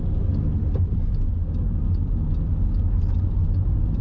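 Steady low road and engine rumble heard inside a moving car's cabin, with faint short ticks repeating about three times a second.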